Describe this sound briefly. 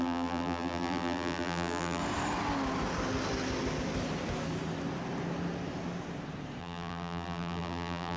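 Two heavy trucks driving past in turn.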